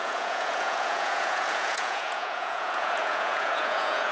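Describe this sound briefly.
Football stadium crowd chanting and singing together in a sustained massed chant.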